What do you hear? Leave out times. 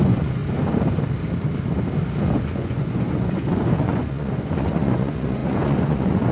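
A motor vehicle's engine running at a steady cruising speed, a constant low hum, with wind gusting on the microphone now and then.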